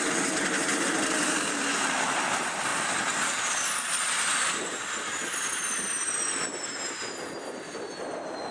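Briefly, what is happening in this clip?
Piper PA-46-500TP Meridian's Pratt & Whitney PT6A turboprop running steadily.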